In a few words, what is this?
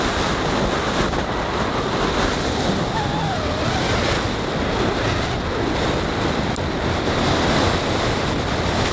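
car road noise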